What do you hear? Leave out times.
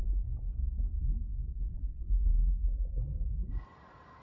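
A run of separate animal sounds: two arching pitched calls.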